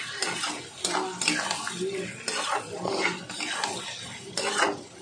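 Metal spatula stirring and scraping in a kadai, turning chunks of potato, pointed gourd and prawns through a thick masala, with irregular scrapes and knocks against the pan. The curry is being fried down (kasha) after the prawns went in.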